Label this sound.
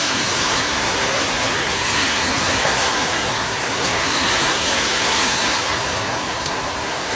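traffic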